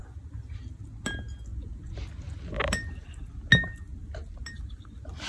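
A bird's beak pecking food from a dish, giving a few sharp clinks that each ring briefly; the loudest comes about three and a half seconds in. A short rustle follows near the end.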